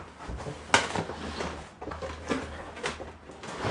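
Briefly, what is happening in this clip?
A cardboard box being opened by hand: sharp snaps and knocks of the cardboard.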